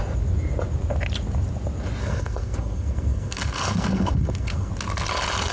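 Biting and chewing into super-crispy battered fried chicken: the crust crunches loudly in two bouts, the first a little past the middle and the second about a second later, with small mouth clicks before them.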